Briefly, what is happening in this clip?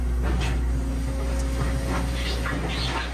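Excavator engine running steadily, heard from inside the cab.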